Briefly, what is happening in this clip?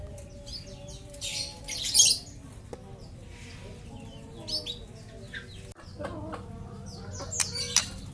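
Young white-rumped shama (murai batu) in its cage: scattered short, sharp high chirps and clicks, with lower clucking calls and a low steady hum behind them for most of the time.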